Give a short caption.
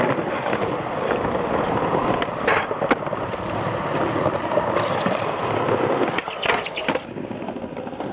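Skateboard wheels rolling over brick paving, with sharp clacks of the board striking the ground.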